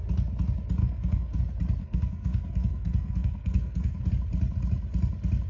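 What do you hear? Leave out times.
Harley-Davidson Softail Bad Boy's V-twin engine idling, with a steady, rapid beat of exhaust pulses.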